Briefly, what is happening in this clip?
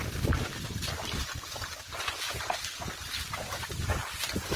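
Water buffalo pulling a wooden cart through wet mud: irregular squelching, splashing and knocking from the hooves and cart.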